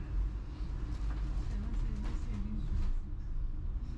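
Double-decker bus on the move, heard from inside the upper deck: a steady low engine and road rumble with faint rattles.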